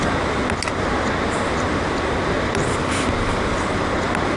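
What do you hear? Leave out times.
Computer mouse buttons clicking irregularly, several clicks in quick runs and a few with a dull thump, over a steady background hiss.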